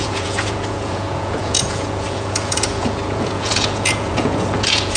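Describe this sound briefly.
Ratchet wrench with a 12 mm socket loosening the gearshift linkage clamp nut.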